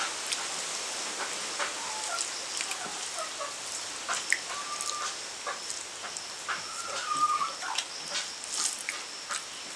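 Hand-eating sounds: fingers mixing rice and curry on steel plates, with chewing and scattered small clicks and lip smacks. A few short high calls sound in the background.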